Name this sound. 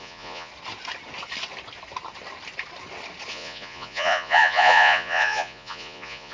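rooster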